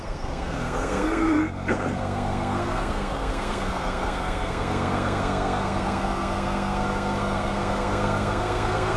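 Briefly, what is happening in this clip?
Motorcycle engine under way, its note climbing under throttle and dropping back at each gear change, several times over.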